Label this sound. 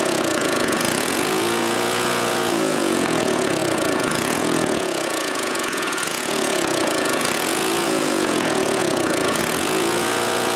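small engine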